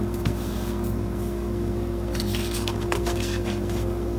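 Pages of a large hardcover book being handled and turned, the paper rustling in a few short spells, over a steady low electrical hum.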